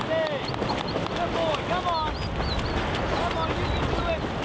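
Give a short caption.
Wind buffeting the microphone over a steady outdoor rush of river water.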